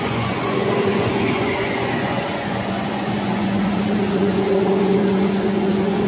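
Paper-and-foil coextrusion lamination machine running, a steady mechanical hum with a constant low tone over even machine noise.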